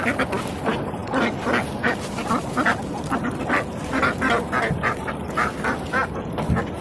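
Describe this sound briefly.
A flock of domestic ducks quacking over and over as they are fed grain.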